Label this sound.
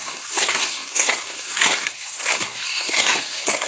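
footsteps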